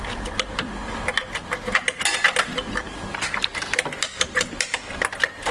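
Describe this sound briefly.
Metal hotend of a Bambu Lab H2D 3D printer clicking and clinking against the toolhead as it is worked in and out of its slot by hand, now loose. Irregular sharp clicks throughout.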